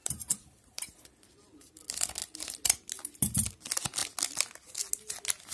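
Foil wrapper of a 2011-12 Pinnacle hockey card pack crinkling in the hands and being torn open, a run of sharp crackles that is densest near the end.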